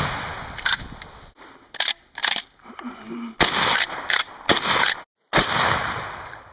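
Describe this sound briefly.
A series of 12-gauge shotgun blasts from a Norinco Model 87, a replica of the Winchester 1887 lever-action shotgun. About half a dozen loud shots each trail off in a long echo, with shorter sharp cracks and clicks between them.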